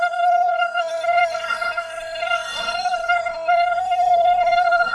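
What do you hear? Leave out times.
Federal Signal 2001-SRN rotating mechanical warning siren sounding its steady Alert signal: one loud held tone at constant pitch, swelling and dipping in loudness as the horn turns.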